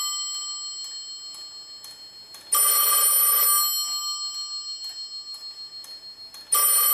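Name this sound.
telephone bell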